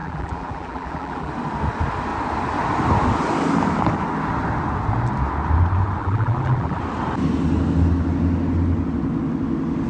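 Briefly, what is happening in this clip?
Street traffic passing, with a sports car's engine running low as it rolls up.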